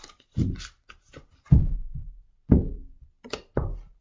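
A deck of tarot cards handled on a cloth-covered table: about five soft thuds at irregular intervals as the deck is knocked down and cards are put on the table, with light card rustling between.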